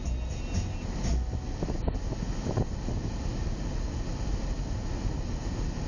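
Steady low rumble of tyre and engine noise inside a car's cabin while driving along a paved road.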